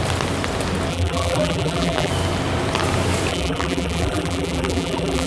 中正區，Zhongzheng Dist., Taipei City - Sweeping the Road under the Rain.
Road sweeper worker cleaning city side walk with broom in rainy morning in Zhongzheng Taipei.
Zoom H2n MS